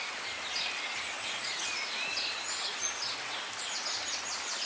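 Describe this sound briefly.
Outdoor ambience: a steady, even hiss with many birds chirping and calling throughout.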